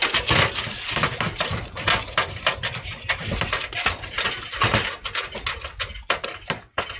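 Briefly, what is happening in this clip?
Phillips screwdriver driving the mounting screws of a power supply into a steel PC case, with the unit handled in place: a steady run of irregular metal clicks, scrapes and rattles, broken by a few short silent gaps.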